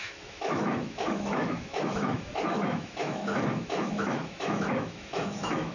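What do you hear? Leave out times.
A cloth rag rubbed back and forth on the ink rollers of a Heidelberg MO-S offset press during wash-up. A few separate swishing strokes come first.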